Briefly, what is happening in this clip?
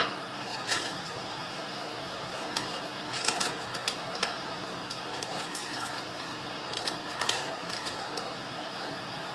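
A metal spoon spreading thick melted chocolate over biscuits in a metal loaf tin, giving scattered sharp clicks and taps against the biscuits and tin over a steady background hum.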